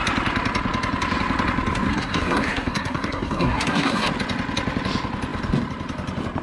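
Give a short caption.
Yerf-Dog 3203 go-kart's small engine running steadily as the kart drives over snow, with a few knocks and rattles from the frame.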